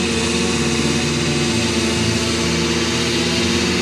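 New Holland T6080 tractor engine running steadily under load while pulling a Major slurry tanker.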